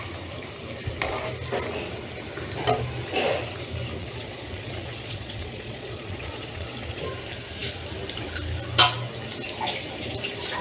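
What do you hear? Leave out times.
Masala vadai (chana dal fritters) deep-frying in hot oil in a metal kadai.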